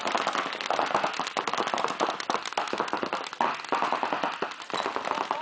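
Paintball markers firing: a rapid, unbroken stream of sharp pops, many a second.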